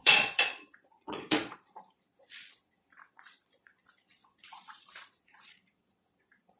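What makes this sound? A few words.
pot lid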